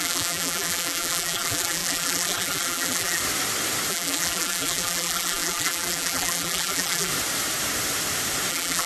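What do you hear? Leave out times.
Mountain stream cascading over boulders into a shallow pool: a steady, bright rush of falling water.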